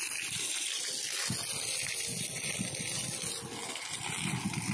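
Water spraying from a hose onto concrete, a steady hiss, with a low uneven rumble underneath.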